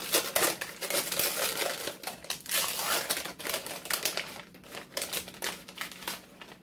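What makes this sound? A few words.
packing paper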